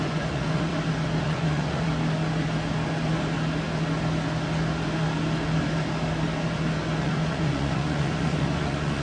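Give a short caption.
Steady mechanical hum: one constant low tone over an even whir.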